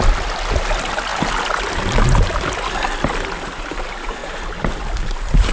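Small mountain stream running among boulders, a steady rushing hiss, with a hiker's uneven footsteps scuffing and knocking on rock and dirt trail about once a second.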